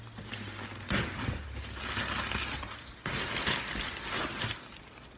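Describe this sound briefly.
Packaging rustling and crinkling in irregular bursts as a shipping box is rummaged through.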